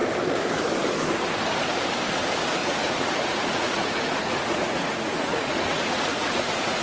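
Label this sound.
creek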